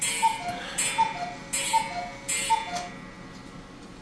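Black Forest cuckoo clock calling "cuckoo", each call a higher note followed by a lower one with a breathy hiss, repeating about every three-quarters of a second and stopping about three seconds in.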